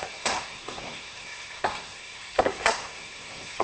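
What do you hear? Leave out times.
A slotted metal spatula scraping and clinking against a metal kadhai as boiled potatoes and peas are stirred and broken up, over a steady low sizzle of frying.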